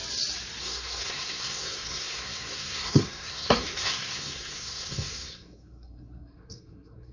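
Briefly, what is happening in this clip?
Kitchen faucet running into a stainless steel mixing bowl as it is rinsed in the sink, with knocks of the bowl against the sink.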